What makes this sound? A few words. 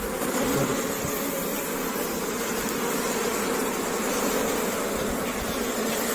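honey bees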